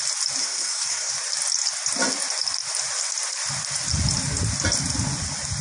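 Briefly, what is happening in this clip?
Chopped onion, curry leaves and long green chillies sizzling and crackling in hot oil in a steel kadai, with a few ticks of a steel slotted ladle.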